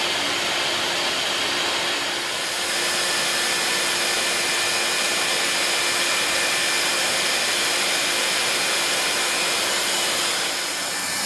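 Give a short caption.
Hot-air blower of a plastic welding gun running steadily, blowing air set to 260 °C: an even rush of air with a faint high whistle.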